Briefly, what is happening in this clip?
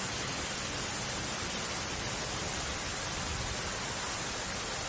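A steady, even hiss of noise spread across all pitches, with no distinct events.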